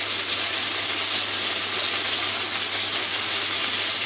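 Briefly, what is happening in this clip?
Chicken wings sizzling in hot oil in a wok: a steady, even frying hiss.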